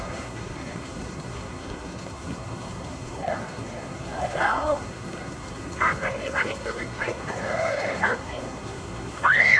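Steady hiss of a water jet from an open fire hydrant spraying and pattering onto the street. From about three and a half seconds in, children's high-pitched shrieks and calls come over it, the loudest one near the end.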